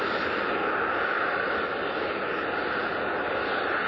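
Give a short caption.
BAE Harrier GR9 jump jet hovering, its Rolls-Royce Pegasus vectored-thrust turbofan giving a loud, steady jet noise that holds level without rising or falling.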